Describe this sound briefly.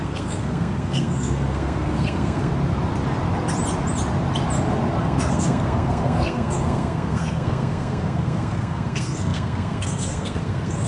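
A young macaque giving many short, high-pitched squeaks and chirps in quick runs, with brief lulls, over a steady low background rumble.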